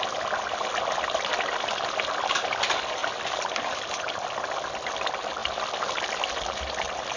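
Beef heart and kidney curry bubbling and sizzling in an open steel pot over a wood fire, the meat already tender: a steady crackling hiss with scattered small clicks, starting abruptly just after the start.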